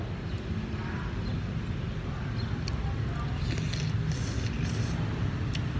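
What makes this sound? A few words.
street traffic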